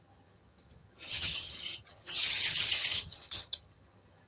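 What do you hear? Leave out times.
Felt-tip marker scratching across pattern paper as a line is drawn along a ruler.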